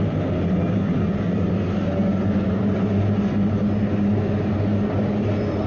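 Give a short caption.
Kyotei racing boats' two-stroke outboard engines running flat out as the pack races past, a loud, steady, buzzing drone of several engines together.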